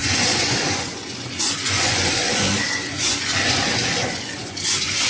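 Automatic popcorn packaging machine running in its cycle: a sharp stroke about every second and a half, four times, over a steady rustling hiss.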